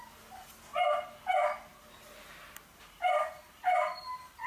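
A dog barking in pairs: two barks about a second in, two more about three seconds in, and a shorter one near the end.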